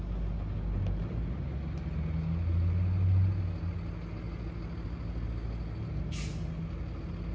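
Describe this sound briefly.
Diesel engine of a 2009 Peterbilt 335 single-axle dump truck running as the truck drives slowly over gravel.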